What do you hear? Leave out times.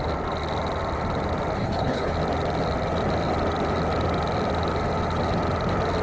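Go-kart engine running at speed, heard from on board the kart, with a steady pitch that drifts slightly up and down through the lap.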